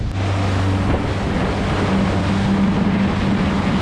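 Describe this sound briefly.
Twin Yamaha 115 outboard motors running steadily with the boat under way, a low even hum, mixed with wind buffeting the microphone and the rush of the wake.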